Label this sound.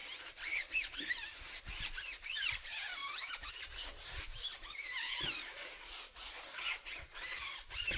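tire brush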